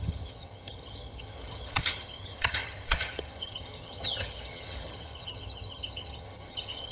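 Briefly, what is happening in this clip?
About a dozen sharp knocks at irregular intervals, with small birds chirping high in the background.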